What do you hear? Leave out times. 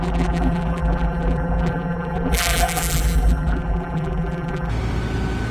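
Diesel engines of ready-mix concrete mixer trucks and a concrete pump truck running steadily, a deep rumble.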